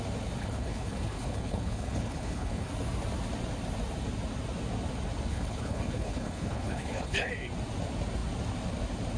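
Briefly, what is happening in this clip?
Steady low drone of a semi truck's engine and tyres, heard inside the cab while driving on the highway.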